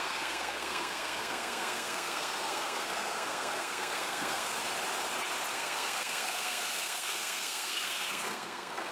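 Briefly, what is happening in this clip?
Mercedes-Benz Arocs truck unloading a tipper semitrailer: the engine drives the hydraulic tipping ram as the body rises, and quarry stone slides and pours out of the tail.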